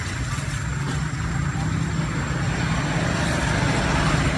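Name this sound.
vehicle engine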